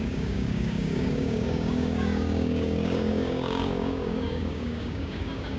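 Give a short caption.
A motorcycle engine running close by in street traffic.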